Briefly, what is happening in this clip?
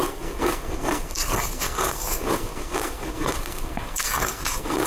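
A steady run of crisp crunches as crushed ice mixed with jelly pieces is bitten and chewed, mouthful after mouthful, with a metal spoon scraping into the ice now and then.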